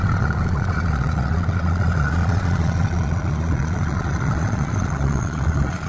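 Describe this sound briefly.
Class 37 diesel locomotive's engine running at low power with a steady drone.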